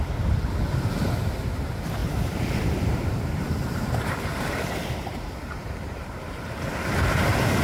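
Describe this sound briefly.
Sea waves washing against rocks and the shore, swelling louder in several surges, with wind rumbling on the microphone.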